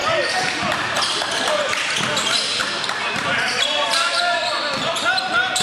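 Basketball being dribbled on a hardwood gym floor, with sneakers squeaking and players' voices calling out during live play.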